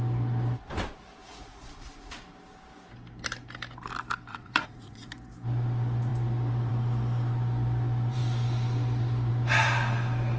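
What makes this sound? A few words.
hum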